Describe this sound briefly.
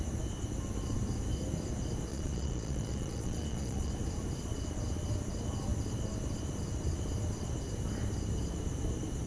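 Night ambience of crickets: steady high trilling.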